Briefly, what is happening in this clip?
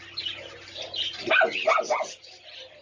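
Small dogs yapping and barking in short outbursts, about a dozen times, over constant high chirping of birds.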